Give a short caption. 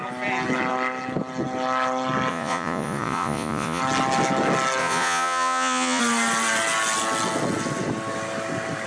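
RQ-7B Shadow drone's propeller engine buzzing on a low waveoff pass, the landing aborted.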